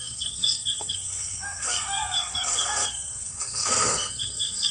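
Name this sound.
bird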